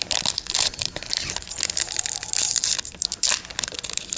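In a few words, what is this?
trading cards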